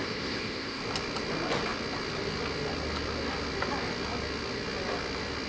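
Steady background hum of room noise, with a few faint light clicks of copper pipe and fittings being handled and pushed together on a wooden bench.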